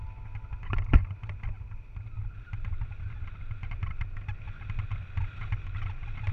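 Low rumbling noise on a head-mounted action camera's microphone, with scattered clicks and knocks and one loud knock about a second in.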